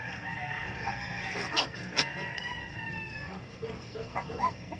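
A rooster crowing once, a long held call of about three seconds with slowly falling pitch. Two sharp clicks come partway through, and puppies give a few short high squeaks near the end.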